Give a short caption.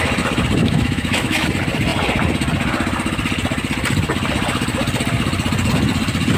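A small engine running steadily aboard a fishing boat, with a low, even drone throughout.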